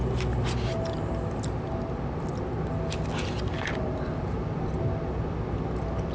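Metal spoon scraping and clicking against a paper cup of ice cream: a few short sharp clicks spread out over a quiet background, with soft eating sounds.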